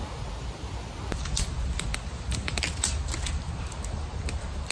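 Small twig fire crackling: scattered sharp pops and clicks at an irregular pace, a few a second, starting about a second in.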